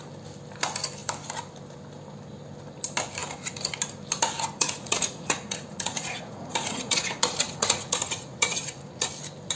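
Metal spoon clinking and scraping against a metal cooking pan as mango pulp is spooned and stirred into thickened milk. A few clinks at first, then a quick, irregular run of clinks from about three seconds in.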